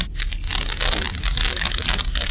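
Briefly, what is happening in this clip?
Car in motion, heard from inside the cabin through a dashcam's built-in microphone: a steady low road rumble overlaid with dense crackling, scraping noise.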